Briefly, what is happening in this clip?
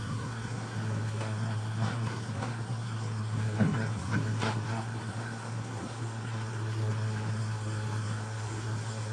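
Komatsu crawler excavator's diesel engine running steadily as the machine tracks over a lowboy trailer's deck.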